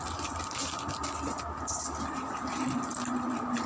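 Clear plastic bag of chicharon (pork rinds) crinkling and rustling as hands reach into it, with scattered small crackles, over a steady background hum.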